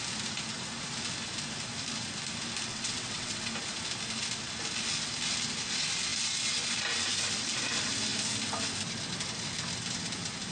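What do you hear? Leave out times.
Sliced red onions sizzling and crackling in hot coconut oil in a frying pan, nearly done and browning toward crisp.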